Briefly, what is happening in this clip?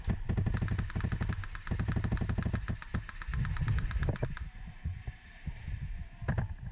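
Airsoft rifle firing rapid full-auto bursts.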